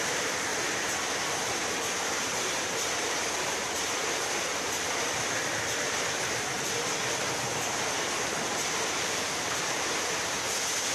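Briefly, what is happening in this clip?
GPM automatic case packer for bagged legumes and rice running: a steady mechanical whir with a high hiss and faint regular clicks.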